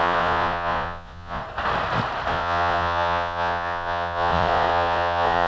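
Theatre audience applauding and laughing after a punchline, a steady crowd noise that dips briefly about a second in.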